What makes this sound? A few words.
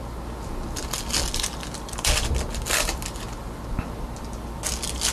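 foil wrapper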